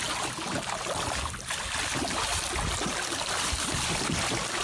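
Water splashing beside a boat's hull as a hooked smooth-hound thrashes at the surface, with a few short, sharper splashes near the end.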